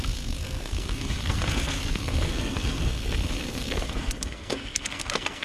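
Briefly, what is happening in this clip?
Mountain bike ridden over a rough trail: tyre noise and the bike rattling and clicking over bumps, under a steady low rumble.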